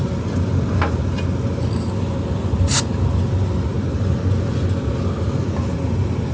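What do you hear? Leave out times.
Hands working a shop rag over a space heater's cross-flow blower and its motor bearing ends.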